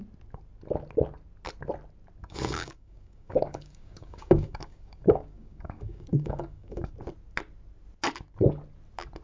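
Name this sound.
gulping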